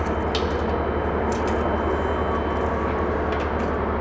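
Steady low hum and even hiss of background room noise, with a few faint light clicks.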